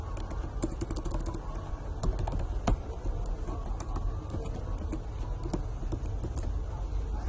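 Computer keyboard being typed on: a quick run of keystrokes about half a second in, then scattered single key presses, over a steady low hum.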